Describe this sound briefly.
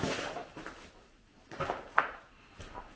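Footsteps crunching and scuffing over debris on a littered floor, with irregular knocks and clatters.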